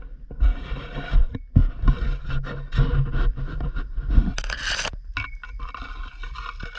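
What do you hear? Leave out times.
Grass stems and leafy branches brushing and scraping against a GoPro camera as it is pushed through shoreline vegetation, with irregular handling knocks.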